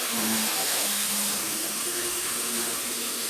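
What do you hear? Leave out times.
Small angle grinder with a cutting disc cutting through the corrugated steel wall of a shipping container, its motor whine wavering up and down as the disc works through the steel.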